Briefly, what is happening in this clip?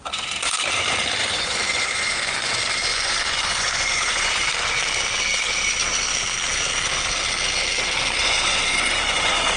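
Battery-powered Fisher-Price Take-n-Play Diesel toy locomotive running on plastic track: a steady whine from its small motor and gears.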